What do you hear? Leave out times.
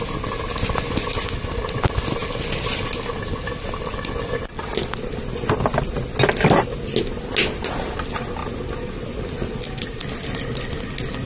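Light crackling of a wood fire under a covered cooking pot, with many small clicks.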